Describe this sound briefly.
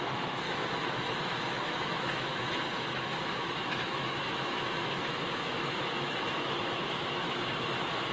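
Belt-driven bandsaw mill and its old stationary engine running: a loud, steady mechanical noise that holds unchanged throughout.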